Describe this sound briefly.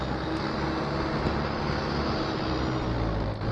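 Modified turbo-diesel engine of a Mahindra Arjun 605 4x4 tractor running steadily under load while pulling a disc harrow.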